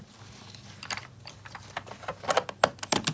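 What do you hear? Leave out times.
LEGO bricks and Technic parts clicking and snapping as they are handled and fitted onto the engine's axle.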